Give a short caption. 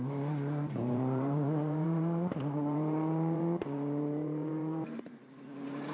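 Rally cars accelerating hard, the engine note climbing and dropping back with each quick upshift, over several separate passes. Among them are a Subaru Impreza WRC and a Mk1 Ford Escort.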